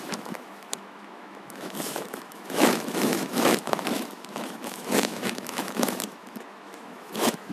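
Organza saree fabric rustling and crinkling as it is gathered and spread out by hand, in a series of irregular bursts, loudest about two and a half seconds in and again about seven seconds in.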